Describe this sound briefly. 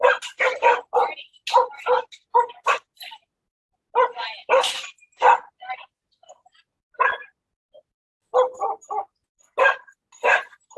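A group of shelter dogs barking in short, separate bursts, alert-barking at children gathered outside their play-yard fence. The sound comes through choppy, with silent gaps between the barks.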